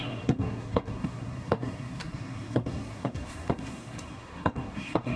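Butcher's cleaver chopping goat meat on a wooden chopping block: sharp, separate chops, roughly two a second.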